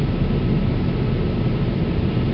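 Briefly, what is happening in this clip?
Steady cabin noise of a Boeing 787 Dreamliner in cruise: an even rushing noise with a low rumble and a faint steady tone.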